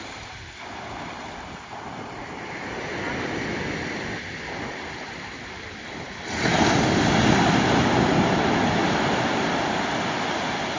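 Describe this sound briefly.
Ocean surf breaking and washing up over sand and lava rocks: a steady rush of water.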